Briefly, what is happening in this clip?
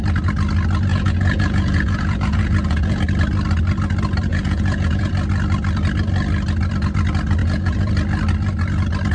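Old car's engine running at a steady speed: a low, even engine note with no revving.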